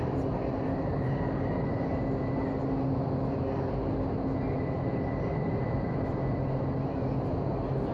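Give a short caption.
Vertical wind tunnel running steadily: a loud, even rush of air over a low, constant fan hum.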